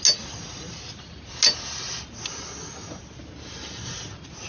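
Two sharp clicks about a second and a half apart, then a few faint ticks, as hands work the wiring harness and connectors in the engine bay.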